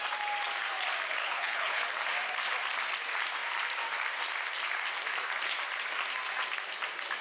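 Audience applauding steadily, a dense patter of many hands clapping, urging on a competition climber mid-route.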